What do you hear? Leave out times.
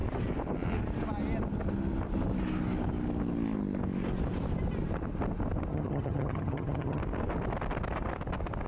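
Wind rushing over the microphone, with a Yamaha NMAX scooter's engine and its tyres on the road running steadily while riding.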